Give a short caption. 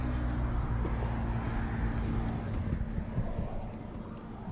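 Outdoor wind and background noise around a parked car.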